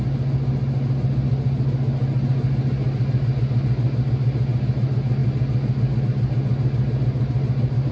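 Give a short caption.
2007 Whirlpool washing machine running through its permanent press cycle: a steady, unchanging motor hum over a bed of mechanical noise.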